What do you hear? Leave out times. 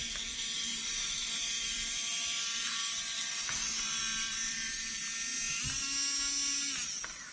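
Handheld electric rotary tool running at high speed with a small bit, smoothing a glued repair on a camera mount.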